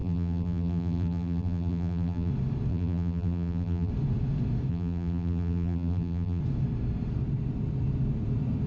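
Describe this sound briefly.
Steady low roar of an Airbus A330's jet engines and rushing air, heard from inside the passenger cabin during the climb after take-off.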